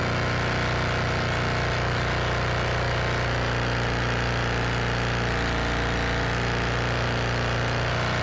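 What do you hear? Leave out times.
Loud, steady running of a Predator 212cc single-cylinder four-stroke engine powering a canoe, holding one speed throughout.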